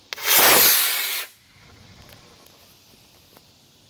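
C6-5 black-powder model rocket motor igniting and lifting off: a brief click, then a loud rushing hiss of about a second that dies away as the rocket climbs.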